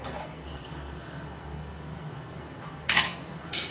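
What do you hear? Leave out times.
Metal ladle stirring curry in a metal pot, clinking against the pot.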